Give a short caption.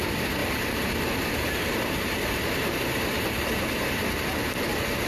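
Diesel multiple unit of Sri Lanka Railways' S9/S10 class running with a steady low rumble.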